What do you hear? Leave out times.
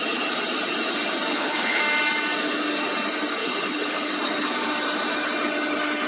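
Three-head CNC router's spindle running as its bit routes grooves into an MDF board: a loud, steady whirring and cutting noise with a few steady whining tones.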